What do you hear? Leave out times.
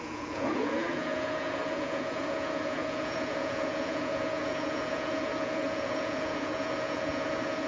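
Engine lathe running with a steady machine whine of several held tones while turning a metal workpiece.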